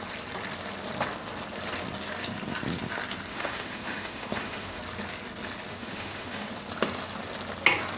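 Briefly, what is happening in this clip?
A spatula stirring besan (chickpea flour) into a thick tomato-and-spinach gravy in a kadai, scraping and knocking against the pan at irregular intervals, over a steady sizzle of the gravy cooking.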